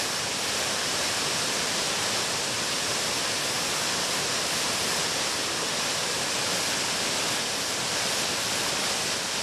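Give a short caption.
Minoo Falls, a tall waterfall falling into its plunge pool: a steady, unbroken rush of falling water.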